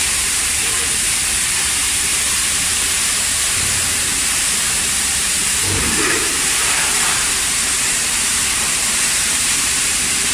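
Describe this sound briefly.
Steady hiss of factory background noise.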